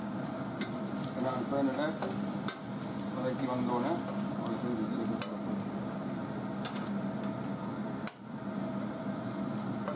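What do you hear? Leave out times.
Chopped onion, curry leaves and chillies frying in hot oil in a stainless steel pan as a tempering, sizzling steadily while a wooden spatula stirs and scrapes them against the metal.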